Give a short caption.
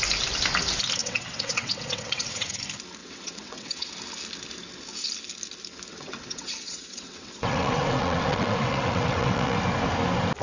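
Oil sizzling and crackling as eggplant and potato slices fry in a pan, cutting abruptly between stretches.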